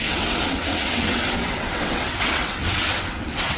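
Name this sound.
hand rubbing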